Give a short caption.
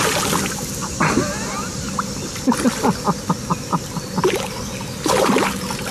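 A hooked channel catfish splashing and thrashing at the water's surface beside a kayak, in two noisy bursts.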